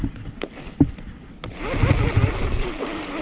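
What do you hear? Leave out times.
A small bass being reeled in, handled and released over the side of a bass boat: irregular splashes, reel noise and knocks on the boat.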